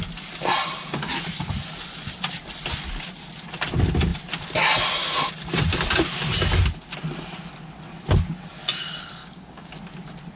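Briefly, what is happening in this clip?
Plastic dashboard centre-stack panel of a Volvo V70 being worked into place by hand: irregular scrapes, rattles and taps as it is lined up and pushed in, with one sharp knock late on.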